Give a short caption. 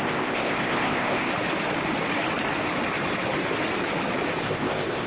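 Rocky stream rushing and splashing through a small cascade between boulders, heard close to the water as a steady, full rush.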